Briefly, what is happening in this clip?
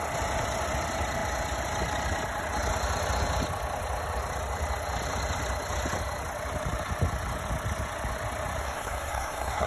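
A Navistar Maxxforce 13 inline-six diesel truck engine idling steadily, heard up close from the open engine bay.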